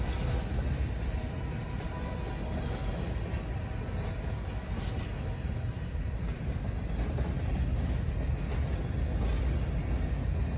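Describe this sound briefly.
Freight cars rolling past close by on the rails: a steady, loud low rumble of steel wheels and trucks on the track.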